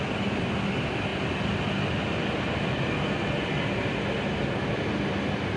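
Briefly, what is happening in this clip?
Hokuriku Shinkansen W7 series train moving slowly alongside the platform, giving a steady rumble of wheels and running gear.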